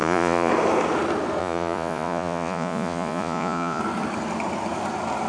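O scale model train running along the track: a steady rumble from its wheels and motor, with a brief faint whine about three and a half seconds in.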